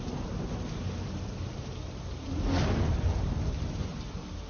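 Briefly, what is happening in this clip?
Heavy rain hissing steadily over a low rumble of thunder.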